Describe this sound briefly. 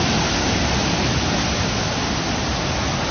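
Steady rushing noise of falling water, heard in several clips joined by abrupt cuts.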